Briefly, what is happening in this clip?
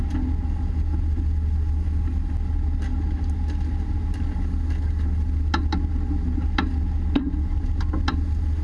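Fishing boat's engine running steadily, a deep unbroken drone with a faint steady whine above it. Scattered sharp knocks and clicks come from work on deck.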